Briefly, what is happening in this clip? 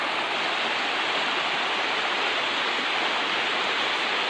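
Shallow river running over stones and gravel: a steady rush of flowing water.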